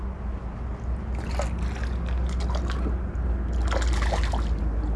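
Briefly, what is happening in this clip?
Water splashing and sloshing in a few separate bursts.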